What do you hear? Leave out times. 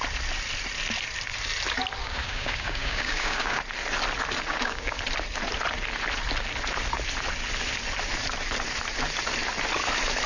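Scott Spark RC 900 WC cross-country mountain bike coasting downhill on a rocky dirt trail: tyres crunching and crackling over loose gravel, with the bike rattling over bumps and a steady low wind rumble on the microphone.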